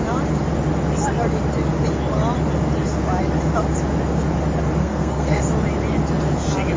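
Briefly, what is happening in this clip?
Steady drone of an airliner cabin in flight: a constant low engine hum and air rush, with muffled, indistinct conversation underneath.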